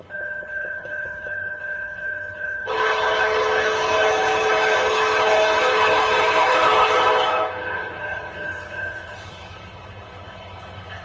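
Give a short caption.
Norfolk Southern freight locomotive's air horn blowing the grade-crossing signal as the train approaches: two long blasts, one short and a final long one, each a chord of several tones.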